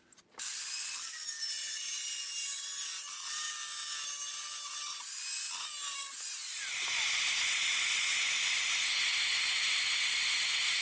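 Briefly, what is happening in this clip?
Handheld gas blowtorch flame hissing as it heats a small piece of lawn mower blade steel held in a vise.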